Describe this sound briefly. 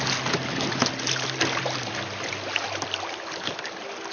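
Creek water rushing and splashing through a shallow riffle around a kayak, with sharp splashes and knocks on top.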